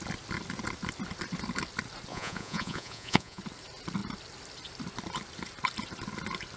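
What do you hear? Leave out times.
Hydrogen gas bubbling through a water-filled plastic-bottle bubbler: an irregular gurgling with many small pops. The gas comes from aluminium cans reacting with sodium hydroxide and cola.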